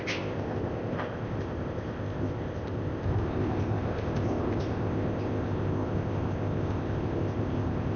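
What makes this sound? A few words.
machine hum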